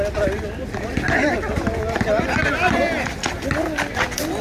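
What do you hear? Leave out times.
Outdoor pickup basketball game: a basketball bouncing on an asphalt court as repeated sharp knocks, under players' and onlookers' voices calling out.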